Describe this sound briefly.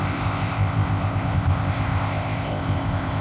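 Heavy diesel engine of an earthmoving machine running continuously with a deep, rapid throb, together with a steady mechanical rumble.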